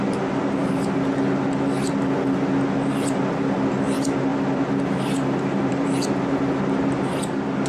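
Light, short strokes of a small Victorinox Classic steel blade drawn along a ceramic rod in freehand honing, about one stroke a second, a few quicker strokes near the end. A steady box-fan hum runs underneath.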